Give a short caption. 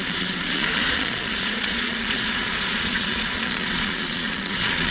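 Ski-Doo Renegade 1200 snowmobile's four-stroke three-cylinder engine running on the trail.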